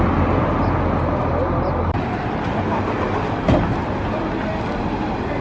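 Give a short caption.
Roadside traffic noise.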